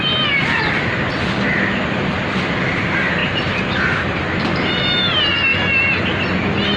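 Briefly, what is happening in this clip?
A weak, sick kitten mewing in several short bouts of high-pitched calls.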